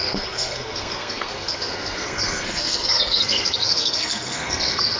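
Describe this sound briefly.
Several songbirds singing together in a dawn chorus: many high, quick trills and twittering phrases overlapping throughout, over the steady hiss of river water.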